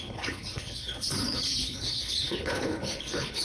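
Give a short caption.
Plastic food container knocked and scraped against a stainless steel bowl as food is emptied into it: irregular sharp knocks and clatter.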